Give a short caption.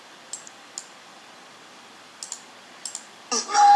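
Computer mouse buttons clicking: a dozen or so sharp, short clicks, most in close pairs, spread through otherwise quiet room tone.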